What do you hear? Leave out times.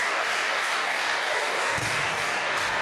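Clapping echoing around a large sports hall, with a few dull low thumps through it.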